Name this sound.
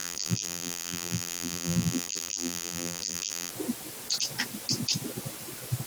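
computer mouse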